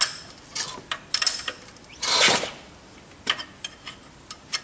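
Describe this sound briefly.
Scattered metallic clicks and clinks of hand tools working on a diesel engine.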